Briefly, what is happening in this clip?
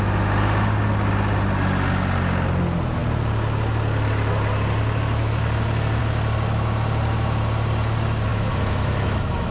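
Fiat Someca 500 tractor's diesel engine running steadily while plowing.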